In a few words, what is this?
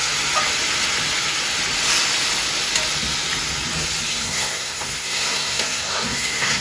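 frying food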